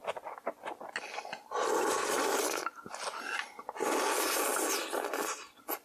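Loud slurping of thin somyeon noodles and cold mulhoe broth: two long slurps of about a second each, about one and a half seconds in and again about three and a half seconds in, with short wet mouth clicks and smacks around them.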